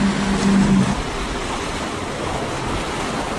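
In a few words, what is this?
outboard motor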